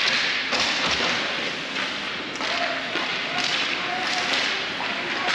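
Thuds of play during a youth game, the loudest pair about half a second in, over a steady din.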